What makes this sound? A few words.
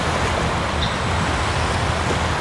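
outdoor ambience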